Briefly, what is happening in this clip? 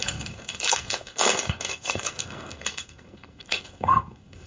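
The foil wrapper of a Magic.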